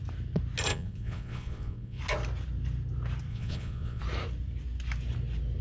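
Footsteps and handling noise over a steady low rumble, with a few sharp clicks, the loudest about two seconds in.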